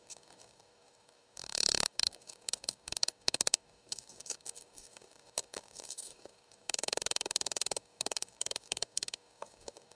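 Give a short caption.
A green log being split lengthwise with an axe and splitting tools: irregular bursts of wood cracking and fibres tearing apart, with some sharp knocks.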